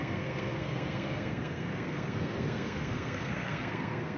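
Steady road traffic noise, with motorcycle and car engines running close by.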